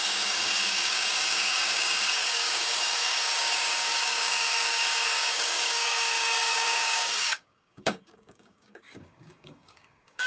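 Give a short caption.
Cordless drill running under load as it bores and countersinks holes into a wooden block, its motor whine dipping in pitch and recovering as the bit bites.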